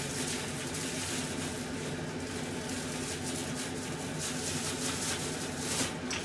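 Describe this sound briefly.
Steady kitchen noise: a fan-like hum with food sizzling and simmering in pans on a gas stove on medium heat.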